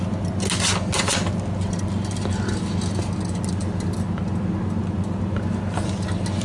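Three or four short, sharp scrapes and rustles about half a second in, as a paper wipe is rubbed around a picture tube's new base to clear off excess silicone sealant. A steady low hum runs underneath.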